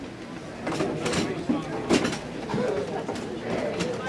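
Banquet chairs being pushed in to the tables, with a few short scrapes and knocks about a second in and again around two seconds in, over the murmur of a crowd talking.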